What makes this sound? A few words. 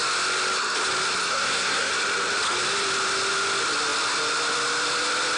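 race truck engine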